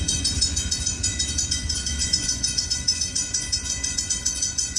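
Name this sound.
crossing bell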